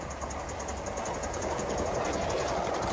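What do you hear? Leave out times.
Aster live-steam model of an LNER B1 locomotive, fitted with new O-ringed pistons, running past under steam with its wheels clattering on the rails.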